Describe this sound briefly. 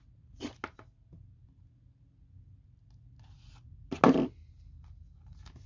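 Plastic shrink wrap on a CD case being slit with a knife and torn open.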